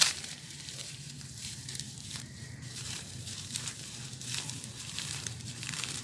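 Plastic bubble wrap crinkling and crackling as it is torn and peeled off by hand, in irregular bursts. A loud tearing crackle comes right at the start as the wrap is cut open with a box cutter.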